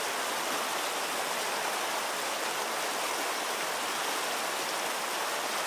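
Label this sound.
stream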